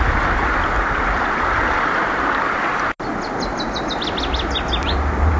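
Steady rush of flowing river water with a low rumble underneath. The sound drops out for an instant about two and a half seconds in; just after, a small songbird gives a quick run of about a dozen high chirps lasting under two seconds.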